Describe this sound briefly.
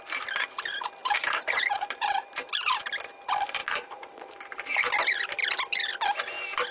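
Rapid, irregular clicking and knocking of wooden pieces and tools being handled.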